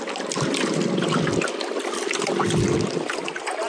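Water lapping and trickling against the hull of a small fishing boat at sea, with scattered faint drips and ticks over a faint steady low hum.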